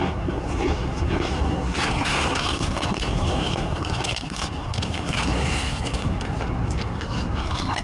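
Kettle-cooked potato chips crunching and crackling in irregular bursts as they are picked up and bitten. The bursts are loudest a little over one and a half seconds in and again near the end.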